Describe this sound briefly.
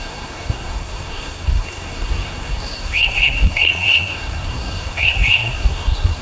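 Wild songbirds giving short, high chirps again and again, in loose runs throughout, over an uneven low rumble that comes and goes.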